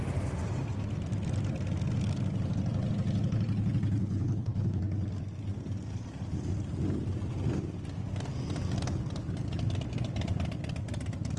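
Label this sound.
motorcycle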